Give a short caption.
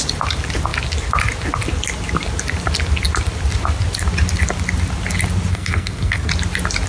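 Domestic cat chewing and lapping soft canned pâté cat food from a china saucer: a faint, steady stream of small wet mouth clicks.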